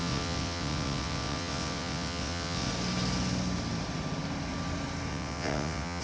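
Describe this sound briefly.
Diesel engine of a truck-mounted Foremost Barber DR-12 dual-rotary drill rig running steadily.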